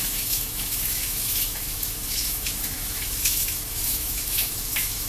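Gloved hands working a wet amla powder paste through hair: quiet, irregular wet crackling, over a faint steady low hum.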